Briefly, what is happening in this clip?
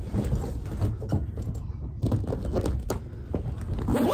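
Zipper on a soft-sided fabric suitcase being tugged in short scrapes and clicks as it fails to close.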